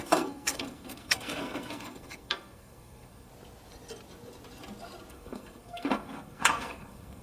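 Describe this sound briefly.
Wood stove burning a compressed-sawdust log, with irregular crackles and sharp pops.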